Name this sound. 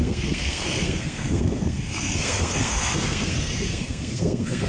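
waves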